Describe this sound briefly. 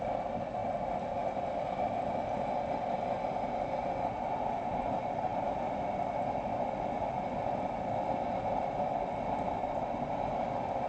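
Homemade waste-oil burner stove running.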